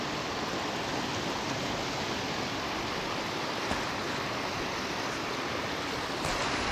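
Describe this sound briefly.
Water running steadily through gaps in a log dam into a small spillway pool.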